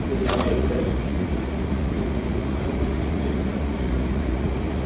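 Steady low rumble and hum aboard a 1000-foot lake freighter under way. There is one brief sharp click about half a second in.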